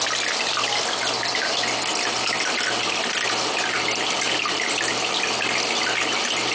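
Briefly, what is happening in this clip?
Aquarium water trickling and dripping steadily, with many small irregular splashes, over a faint low hum that pulses evenly.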